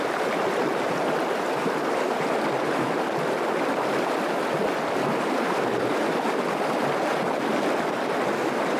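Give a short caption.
Fast, shallow river water rushing steadily over a broken, stony riffle.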